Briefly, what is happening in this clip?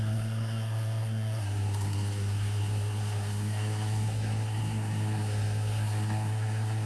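Diesel engine of a heavy earthmoving machine running steadily, its low note shifting a few times as the load changes.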